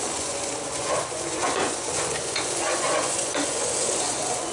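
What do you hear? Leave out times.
Wooden spatula stirring raw rice and green peas as they fry in a metal pot, with a steady low sizzle and many short scrapes and taps of the spatula against the pot. The rice is being toasted before water goes in for polao.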